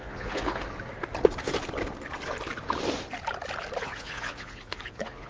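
Brook trout splashing and thrashing in the slushy water of an ice-fishing hole as a hand reaches in to grab it: irregular splashing and trickling water.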